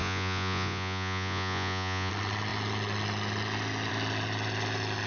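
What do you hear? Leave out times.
Tractor and pulling-sled engines idling steadily, a Farmall 460 hooked to a Mack-truck sled. A faint higher whine shifts slowly in pitch in the later part.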